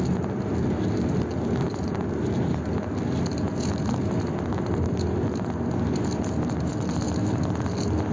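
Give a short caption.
Steady road noise of a moving vehicle: engine and tyres rumbling on the road, with a faint engine hum that slowly drifts in pitch.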